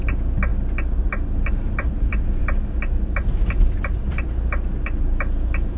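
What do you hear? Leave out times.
Motorhome on the road, heard from inside.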